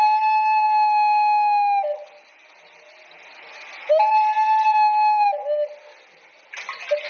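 Black ceramic animal-shaped whistling vessel sounding: two long steady whistles, each dropping to a lower note as it ends. Near the end comes a rapid warbling whistle.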